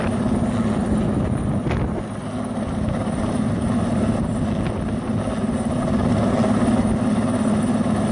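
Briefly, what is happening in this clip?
Helicopter hovering overhead with a load on a long line, its rotor and turbine running loudly and steadily with a constant low beat.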